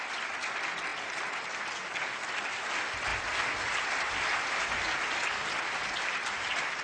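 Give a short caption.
Audience applauding: a steady crackle of many hands clapping that starts suddenly out of silence.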